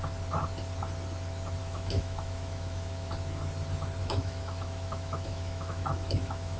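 Sparse, irregular light clicks from drawing strokes on a computer screen, over a steady low electrical hum.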